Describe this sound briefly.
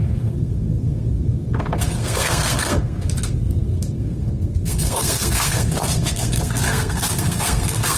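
Paper packing rustling and crinkling as shoes are unwrapped and lifted from a shoebox.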